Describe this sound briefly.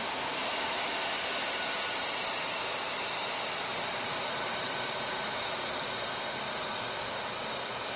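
Lockheed Martin F-35A's Pratt & Whitney F135 turbofan running as the jet taxis.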